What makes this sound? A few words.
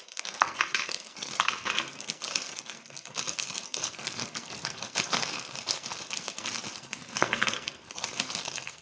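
plastic wrapper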